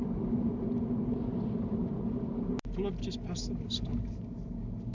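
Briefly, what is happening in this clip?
Steady engine and road rumble inside a car cabin while driving at speed.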